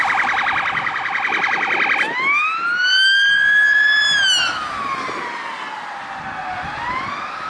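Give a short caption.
Police car siren.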